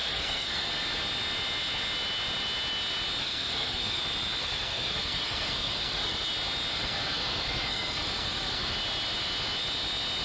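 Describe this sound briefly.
Loud, steady cabin noise of a CH-47 Chinook helicopter in flight: twin turboshaft engines, transmissions and tandem rotors, with a constant high whine, heard from inside with the rear ramp open.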